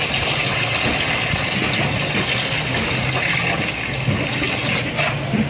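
Water poured steadily from a metal bucket onto dry cement powder, wetting it for mixing a pure-cement finishing coat.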